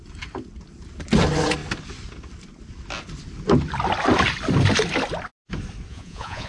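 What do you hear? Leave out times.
Handling noise on a small fishing boat: irregular knocks and bumps.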